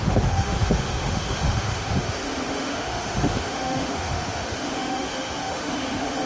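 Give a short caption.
Mitsubishi Canter's 4M50 diesel running with the hydraulic pump of the Aichi SH09A aerial platform whining steadily as the boom moves, the pitch wavering slightly.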